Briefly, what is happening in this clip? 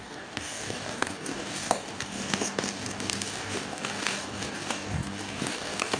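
Scissors cutting open a parcel wrapped in black plastic and packing tape, the plastic crinkling with irregular snips and crackles.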